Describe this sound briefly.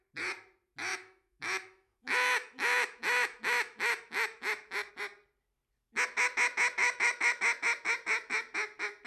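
Siren Mythology double-reed duck call blown in mallard hen calling.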